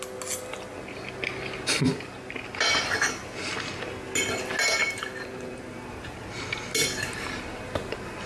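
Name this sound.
fork and plate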